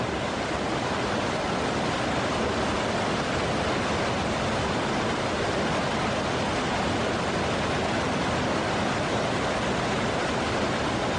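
Jungle waterfall pouring over rock into a plunge pool: a loud, steady rush of falling water.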